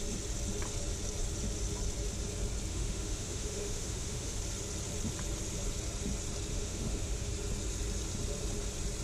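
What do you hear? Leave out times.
A steady mechanical hum with a constant hiss over it, like an engine or motor running at a constant speed, unchanged throughout.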